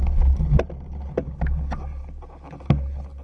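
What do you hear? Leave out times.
Cyclocross bike ridden over bumpy grass and dirt, heard from the bike-mounted camera.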